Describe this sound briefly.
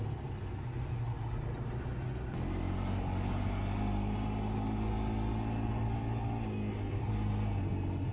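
ATV engine running while riding.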